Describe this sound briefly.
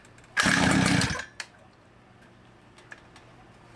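Small 49cc two-stroke pocket bike engine, on a new carburetor not yet adjusted, cuts out.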